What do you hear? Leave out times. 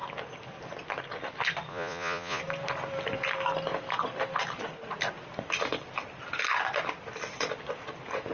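Close-up chewing and wet mouth sounds of someone eating chicken curry and rice by hand, with scattered lip smacks and soft clicks.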